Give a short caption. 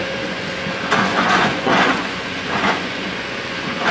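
Kobelco SK200 excavator running steadily while its bucket scrapes at a rock cliff face, with irregular bursts of scraping and rattling as dirt and stones break loose and fall.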